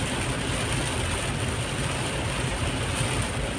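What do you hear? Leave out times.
Steady road noise inside a moving car in heavy rain: engine and tyres on the wet road give a deep rumble.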